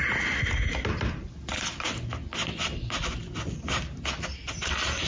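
Hands moving a MacBook Pro laptop and its cable about on a table. A scraping rub in the first second, then a string of small knocks and clicks.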